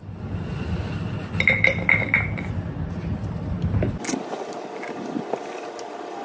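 Glass pot lid with a metal rim clinking sharply against the pot about four times in quick succession, ringing briefly. After that come a few faint ticks as diced beet is dropped into a glass jar.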